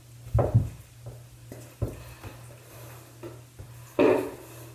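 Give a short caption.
Knocks and bumps in a bathtub while a puppy is being bathed: about half a dozen sudden thumps.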